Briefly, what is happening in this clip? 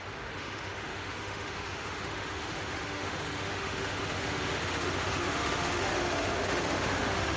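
Engines of vintage farm tractors running as they drive past one after another.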